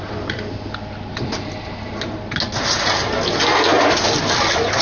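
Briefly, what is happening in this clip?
Water trickling and dripping inside a Rational SCC61 combi-steam oven as steam escapes from its open cavity.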